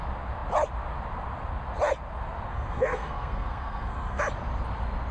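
A dog barking four times in short, separate barks, the second the loudest.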